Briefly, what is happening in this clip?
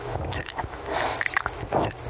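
Unintelligible whispering close into a microphone: breathy, wordless hiss broken by many short, wet mouth clicks and lip smacks.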